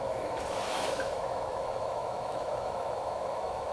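Homemade 20/40 m CW QRP transceiver receiving on 14.035 MHz: a steady, faint hiss of band noise through its speaker, pitched in a narrow band, with no clear Morse tone.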